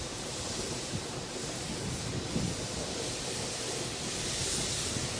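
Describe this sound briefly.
Small saddle-tank steam locomotive moving slowly off.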